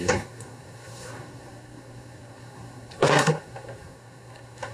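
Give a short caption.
Knocks from the phone camera being handled.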